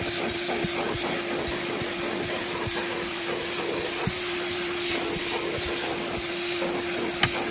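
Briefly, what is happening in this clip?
Vacuum cleaner running steadily with a constant whine while its crevice nozzle is drawn over car floor carpet, scratching against the pile.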